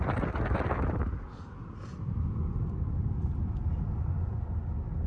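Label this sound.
car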